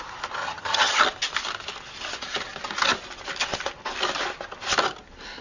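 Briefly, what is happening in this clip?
Cardboard and paper packaging being handled and rustled while pieces are lifted out of a box: irregular crinkling and scraping.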